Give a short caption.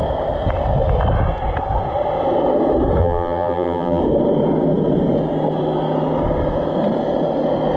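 Muffled underwater sound of moving water from a submerged camera while snorkeling.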